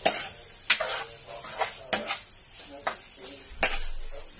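Steel ladle stirring sauce-coated vegetables in a frying pan, with irregular clinks and scrapes against the pan over a light sizzle; the scraping gets louder near the end.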